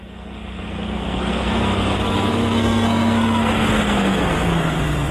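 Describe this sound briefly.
Heavy truck engine fading in and running steadily.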